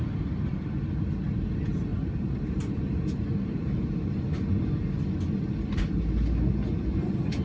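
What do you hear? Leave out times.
Cabin noise of an Airbus A320 taxiing: a steady low rumble of the idling engines and cabin air, with a few faint clicks.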